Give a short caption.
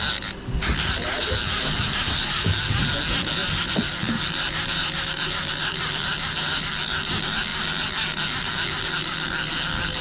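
Large conventional fishing reel being cranked steadily.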